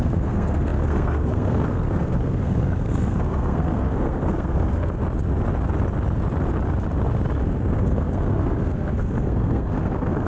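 Steady wind buffeting the microphone on a moving vehicle, mixed with the vehicle's running and road noise; the rumble is heavy in the low end and unbroken throughout.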